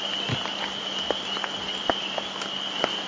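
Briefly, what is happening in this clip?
Steady rain falling, with irregular sharp drops ticking close by, over a continuous high-pitched tone.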